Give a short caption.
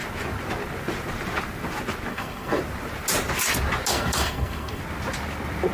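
Ten-day-old puppies nursing, with soft suckling and small coo-like squeaks and grunts.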